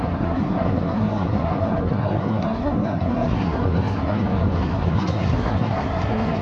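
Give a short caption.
Cabin noise inside a SOR NB 18 articulated city bus driving at speed: a steady drone of engine and tyres on the road.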